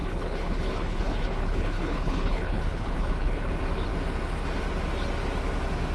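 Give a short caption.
Heavy vehicle engine running steadily at an even pitch.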